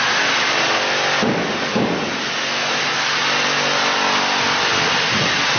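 A motor-driven machine running steadily: a loud rushing noise with a thin high whine over it, its lower tones changing slightly about a second in.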